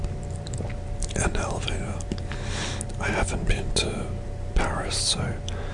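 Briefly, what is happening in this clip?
Close-miked chewing and crunching of popcorn in the mouth, in short irregular bursts.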